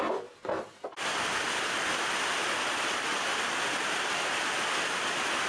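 A few sharp clicks and knocks, then, a little over half a second in, the steady rush of a waterfall starts abruptly.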